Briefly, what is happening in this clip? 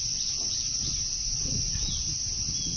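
A steady, high-pitched insect chorus.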